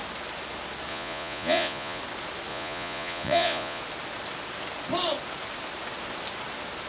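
Heavy rain pouring steadily onto wet ground. Three short shouted calls cut through it about two seconds apart, and a single sharp knock comes near the end.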